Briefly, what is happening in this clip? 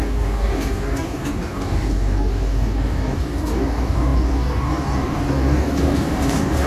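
Tatra T6A2 tram running, heard from on board.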